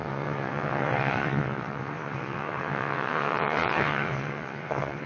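Street traffic heard from a moving vehicle: a steady low hum under the rush of passing vehicles, which swells about a second in and more strongly around four seconds before fading.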